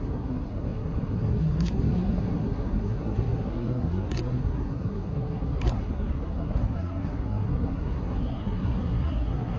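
City street traffic noise, a steady rumble of passing vehicles, with three sharp single clicks of a Sony a6700 camera shutter a few seconds apart. About a second before the end the street noise cuts off suddenly, leaving a low steady hum and a couple more clicks.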